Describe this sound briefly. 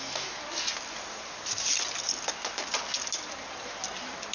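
Small clicks and rustles of hands handling a cigar and picking up a torch lighter.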